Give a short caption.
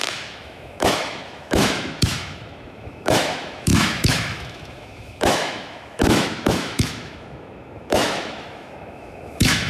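Consumer aerial fireworks firing in a rapid series, each shell going off with a sharp bang that fades with a crackling tail.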